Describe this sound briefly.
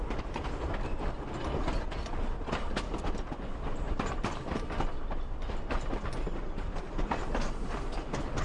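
Wooden carriages of a 750 mm narrow-gauge train running along the track, heard from on board.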